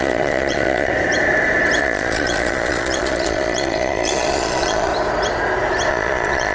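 Electric 1:14 scale Tamiya RC trucks running past on pavement, a steady hum of motors and tyres that eases off at the start as the loaded low-loader rig pulls away. Short high squeaky chirps repeat about twice a second over it.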